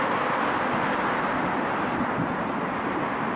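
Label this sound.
outdoor ambience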